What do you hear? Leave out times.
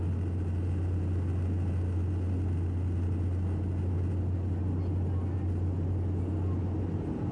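Cabin noise in a McDonnell Douglas MD-88 near its rear-mounted Pratt & Whitney JT8D turbofans during descent: a steady, loud low drone with airflow hiss over it.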